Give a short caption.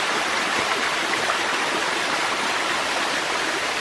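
Small waterfall cascading down a rocky forest stream, the water rushing and splashing steadily over the rocks.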